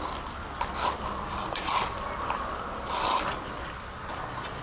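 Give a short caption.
Small knife cutting and scraping through firm raw mango, paring the soft inner seed core away from the flesh: about five short, crisp cuts spread out, with faint scraping between them.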